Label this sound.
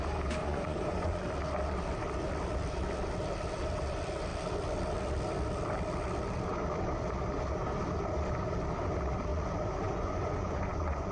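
wind noise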